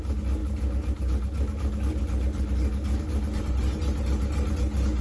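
Old Honda inline-four motorcycle engine idling steadily.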